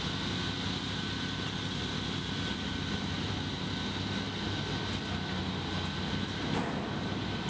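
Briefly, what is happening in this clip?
Diesel engine of a Komatsu PC350 demolition excavator running steadily under working load as its shear attachment tears at the building.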